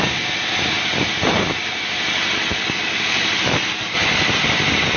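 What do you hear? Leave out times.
Band sawmill cutting lengthwise through a balsa log, a steady mix of a small stationary diesel engine running and the blade sawing through the wood.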